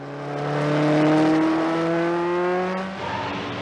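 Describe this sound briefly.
First-generation Toyota Soarer's straight-six driven flat out, with tyres squealing.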